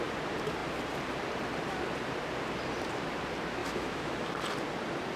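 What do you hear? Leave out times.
Steady rushing of a shallow, rocky creek flowing over stones, with a few brief clicks.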